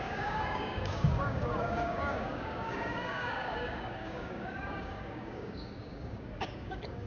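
Basketball bouncing on a hardwood gym floor amid the chatter of players and spectators, with a few sharp knocks, two of them close together near the end.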